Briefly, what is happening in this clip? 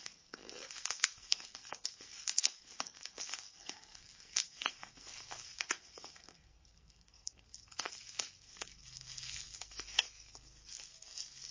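Plastic bubble wrap crinkling and crackling as hands handle and pull it open, with irregular sharp clicks and some tearing.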